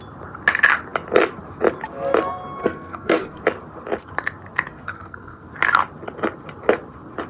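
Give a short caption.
Pieces of edible chalk being bitten and chewed: a run of sharp, dry crunches at irregular intervals, with a few quieter stretches between bites.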